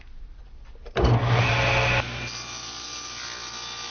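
Electric power saw starting suddenly about a second in and running steadily, sawing through wood-type board, with the sound turning into a steadier high hiss about two seconds in.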